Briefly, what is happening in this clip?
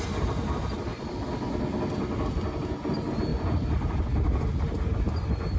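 Steam locomotive Morehead & North Fork No. 12, an 0-6-0, riding a turning turntable: a steady low rumble of the turntable and idling engine.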